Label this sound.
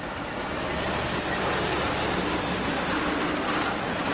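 vehicle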